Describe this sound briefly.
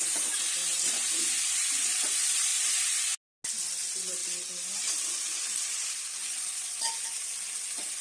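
Onions, chillies, tomatoes and fried fish sizzling in hot oil in a kadai, with a metal spatula stirring and scraping against the pan in frequent short strokes.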